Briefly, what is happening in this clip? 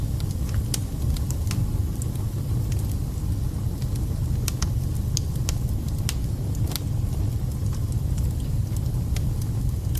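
Wood fire burning in a fireplace: a steady low rumble with frequent irregular crackles and spits from the burning logs.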